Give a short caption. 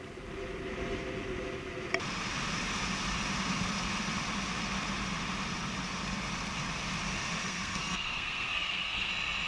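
Steady wind rushing over the camera microphone during a paraglider flight, with a few faint steady tones in it. The sound changes abruptly several times.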